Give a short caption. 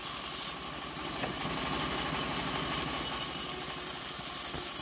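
Homemade bandsaw mill running steadily while its blade rips acacia wood into long thin strips. A hiss of cutting swells and eases as each board is fed through.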